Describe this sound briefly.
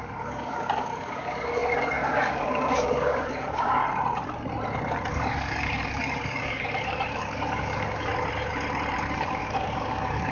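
Mahindra 585 DI tractor's diesel engine running steadily under load while pulling an 11-tine cultivator through the soil, heard from the driver's seat.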